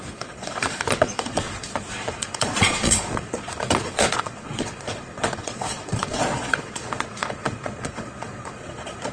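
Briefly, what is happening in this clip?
Irregular plastic clicks and taps as a mini wireless keyboard is handled and pressed down into its bay in a plastic frame, its keys clicking under the fingers.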